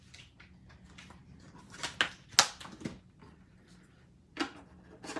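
A few light clicks and knocks of craft supplies being picked up and set down on a table, the sharpest about two seconds in, over a faint steady hum.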